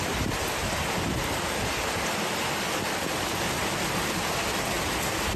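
Steady rain falling on garden plants and pots, an even hiss, with a short cluster of low thumps near the end.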